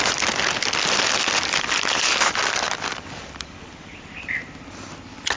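Crinkling, crackling rustle of the wrapping being pulled open by hand from freshly cut jackfruit scions for grafting, lasting about three seconds. Then a brief faint chirp and a single sharp click.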